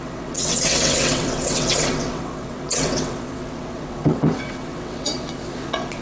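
Milk pouring into a glass bowl of thick matcha crêpe batter: a steady pour of about a second and a half, then a shorter splash. Two sharp knocks come about four seconds in, then a few light clicks as the whisk starts to mix.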